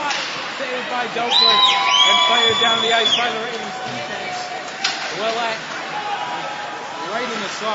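Ice hockey arena sound: spectators' voices near the microphone and sharp knocks of sticks and puck. About one and a half seconds in comes a shrill, steady whistle blast of several pitches lasting about two seconds, the loudest sound here.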